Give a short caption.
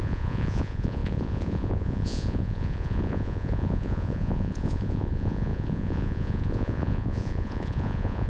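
Steady wind noise buffeting an action camera's microphone on a mountain bike ridden at speed, with the tyres rolling on a smooth forest road beneath it.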